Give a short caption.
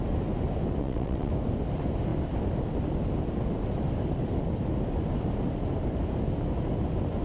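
Steady rush of airflow over a Schweizer 2-33 glider's wing and a wing-mounted action camera in flight, heard as loud, even wind noise on the microphone with no engine.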